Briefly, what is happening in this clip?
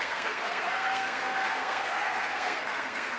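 Audience applauding, a dense steady clapping.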